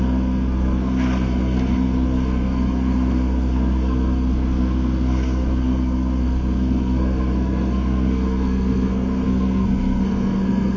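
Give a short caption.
Steady drone of a single-engine light plane's piston engine and propeller in cruise flight, heard inside the cockpit.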